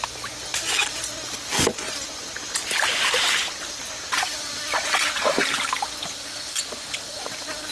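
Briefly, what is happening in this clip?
Large cleaver-style knife slicing onion and carrot on a wooden cutting board: scattered sharp knocks of the blade striking the board, at irregular intervals.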